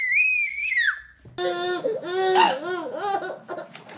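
A toddler's high-pitched scream-cry, about a second long, rising and then falling away. After a cut, a baby laughing in a string of short rising-and-falling laughs.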